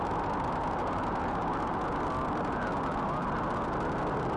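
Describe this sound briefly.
Redstone rocket engine firing at liftoff: a loud, steady rush of noise.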